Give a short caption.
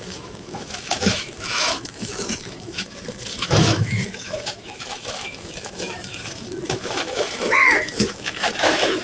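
Dry, gritty sand-cement lumps crushed and crumbled by hand: irregular crunching and crackling with loose grains pattering down onto a sandy pile.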